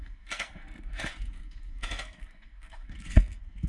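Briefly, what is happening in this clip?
Gear rustling and irregular knocks on wooden floorboards as a player shifts and crawls prone.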